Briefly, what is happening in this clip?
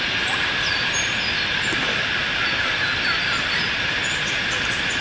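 Steady outdoor bush ambience: a continuous high, even drone with a few faint, short bird chirps over it.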